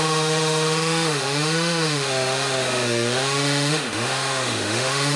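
Stihl MS 400 two-stroke chainsaw cutting through a red oak log at high revs. The engine note wavers and dips several times as the chain loads in the cut, then the revs fall away near the end.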